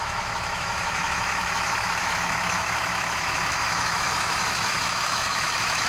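International DT466 inline-six diesel of a 2007 International 4400 dump truck idling steadily, heard from inside the cab.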